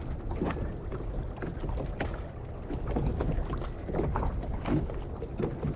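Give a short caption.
Wind rumbling on the microphone over choppy sea, with water splashing and slapping close by at irregular moments.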